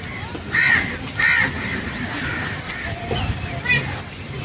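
Two short bird calls about half a second apart, followed by a few fainter chirps near the end.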